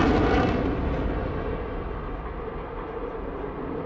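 Jet noise from a Panavia Tornado's twin RB199 turbofans, loud at first, then fading over about two seconds as the upper part of the sound dies away and leaves a steady low rumble while the jet turns away.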